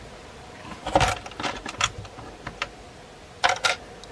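Small plastic LEGO tiles clicking and clattering as they are set down one after another on a LEGO model. There is a cluster of clicks about a second in, a few more through the middle, and a quick double click near the end.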